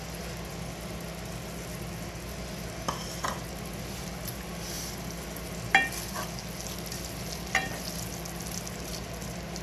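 A wooden spoon stirring thick urad dal in an aluminium pot on a gas stove, with a few short knocks of the spoon against the pot that ring briefly, about two and a half, three, five and a half and seven and a half seconds in. A steady low hum runs underneath.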